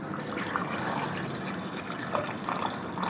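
Full-cream milk poured in a thin stream from a steel bowl into a steel mixer-grinder jar: a steady trickling, splashing fill.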